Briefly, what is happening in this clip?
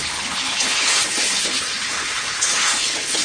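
Fried taro corms and potatoes sizzling in hot spiced oil and ghee in a pan.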